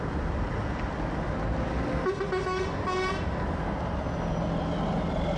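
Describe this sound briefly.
Heavy lorry diesel engines running as tractor units drive off one after another.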